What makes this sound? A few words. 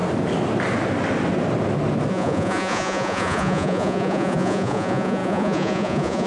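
skateboard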